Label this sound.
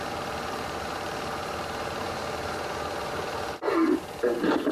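hum and voices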